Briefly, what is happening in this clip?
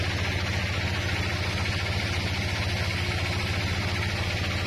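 Band sawmill running steadily, a continuous low machine hum with a higher whir over it.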